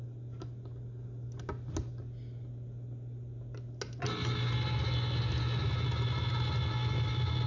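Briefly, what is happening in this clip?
Cuisinart deluxe electric can opener: a few clicks as the can is set on the cutting wheel and the lever pressed down.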